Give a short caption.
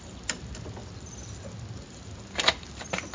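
Scattered light clicks and knocks of a boot-lid luggage rack's metal clamps being handled and fitted to a car's boot lid.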